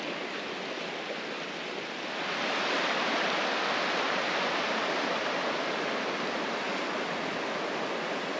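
Shallow rocky creek rushing over stones and small riffles: a steady rush of water that grows louder about two seconds in.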